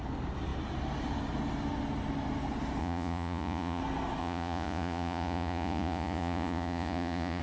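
Heavy diesel engine running steadily, a constant low drone with a held hum that wavers only slightly in pitch.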